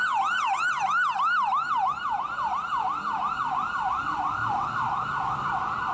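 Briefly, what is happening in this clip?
Emergency vehicle siren on a fast yelp.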